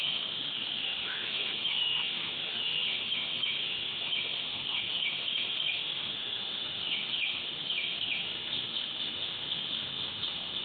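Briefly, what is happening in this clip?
High-pitched chirping.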